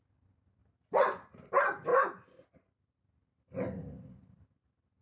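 Dog barking at a cat outside the window: three quick, loud barks about a second in, then a longer, deeper bark near the end.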